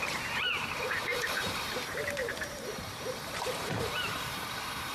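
Frogs croaking in short rise-and-fall calls that thin out and stop about halfway through, the frogs falling silent. A single sharp knock comes near the four-second mark.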